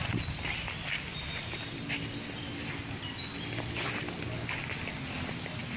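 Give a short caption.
Small birds chirping on and off over a faint outdoor background.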